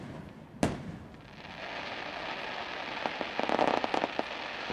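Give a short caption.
Aerial fireworks shells bursting overhead.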